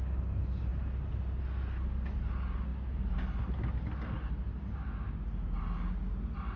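Outdoor street ambience at a snowy road intersection: a steady low rumble of traffic and wind on the microphone, with a run of short, evenly spaced softer sounds about every half second.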